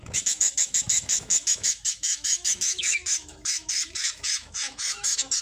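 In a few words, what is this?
budgie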